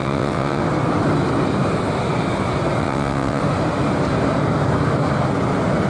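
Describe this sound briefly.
ICE high-speed electric train passing at speed.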